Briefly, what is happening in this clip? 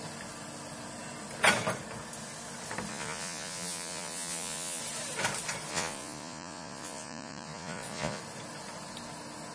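Komatsu crawler excavator's diesel engine running steadily under working load while the boom shoves through brush and small trees. Sharp cracks and knocks come several times.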